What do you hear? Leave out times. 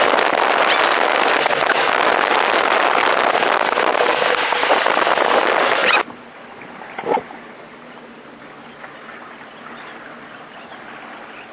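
Wind and water noise from a small motorboat running at speed on open sea.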